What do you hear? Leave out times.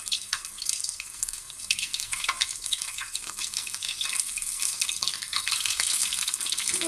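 Battered acacia-flower fritters deep-frying in hot oil in a pan.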